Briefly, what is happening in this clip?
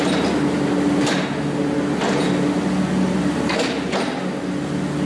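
Hitachi mini excavator's diesel engine running steadily with its hydraulics working, broken by a dozen or so sharp knocks scattered through.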